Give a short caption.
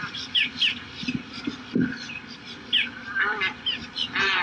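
Several birds chirping and calling.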